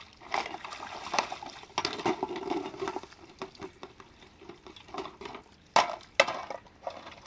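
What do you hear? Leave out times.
Metal dishes being washed by hand: water splashing and sloshing as aluminium bowls and pots are scrubbed and rinsed on a metal tray, with several sharp clinks of metal on metal.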